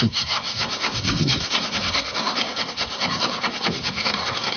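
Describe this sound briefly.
A plastic squeegee rubbing a vinyl paint-mask stencil flat against a truck's steel door, in quick back-and-forth scraping strokes.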